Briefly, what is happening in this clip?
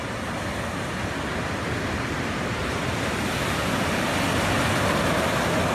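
Surf washing on a gravel beach.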